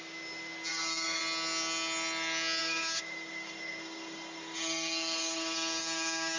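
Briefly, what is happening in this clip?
Router in a router table running with a steady high whine while a plywood blade edge is fed past the bit and rounded over.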